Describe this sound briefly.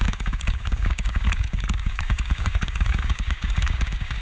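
Mountain bike rattling over a rocky dirt trail: a dense run of knocks and clatter from the bike, over a steady low rumble of wind on the camera's microphone.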